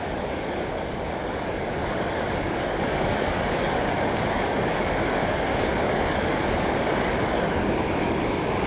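Turbulent river water churning and rushing over rocks below a dam: a steady rushing noise.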